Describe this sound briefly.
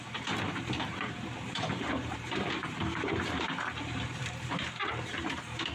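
JCB 3DX backhoe loader's diesel engine running under load while its backhoe bucket digs in rocky ground.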